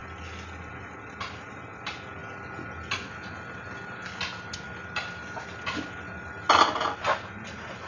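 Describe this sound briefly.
A metal ladle clinking and scraping against a metal cooking pot while stirring.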